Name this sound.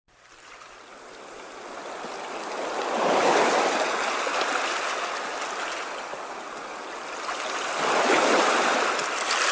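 river water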